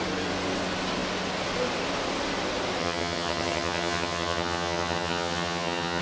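Commercial kitchen exhaust hood fans running: a steady rushing noise with a low, even hum.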